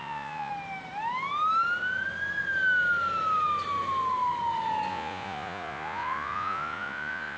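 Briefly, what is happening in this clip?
Fire truck sirens wailing.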